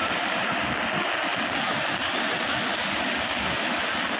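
Floodwater rushing past, a steady, even noise of fast-flowing water.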